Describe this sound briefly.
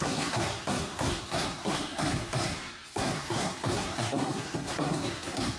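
Clogging shoe taps of a group of dancers striking the dance floor together in a fast, steady rhythm.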